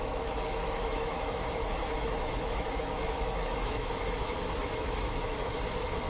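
Steady rumble and rushing noise of the Bloodhound jet car heard from on board as it rolls and slows down from high speed.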